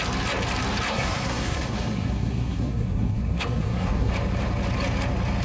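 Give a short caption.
An engine idling steadily, with a few sharp clicks and bursts of rustling over it.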